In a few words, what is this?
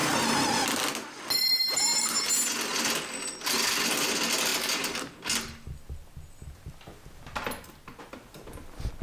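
power drill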